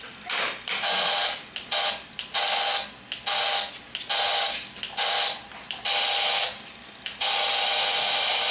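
CB radio receiver hiss from the speaker, with a faint steady whistle in it, cutting in and out with a click about seven times in short bursts under a second long, then holding steady for the last two and a half seconds.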